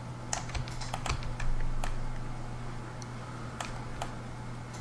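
Irregular clicking of a computer keyboard and mouse, a dozen or so scattered taps, over a steady low hum.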